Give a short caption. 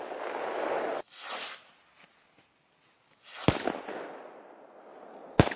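Firework rockets fired one after another from a homemade radio-controlled launcher.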